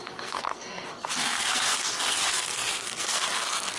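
White tissue paper rustling and crinkling as hands pull it back inside a cardboard shipping box, starting about a second in after a few light clicks.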